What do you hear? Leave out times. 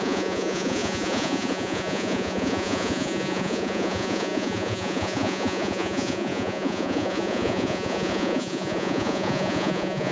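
Mixed freight train of boxcars and flatcars rolling past close by: a loud, steady rumble and rattle of steel wheels on the rails, with clickety-clack over the rail joints.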